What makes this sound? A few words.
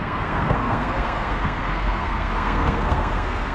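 traffic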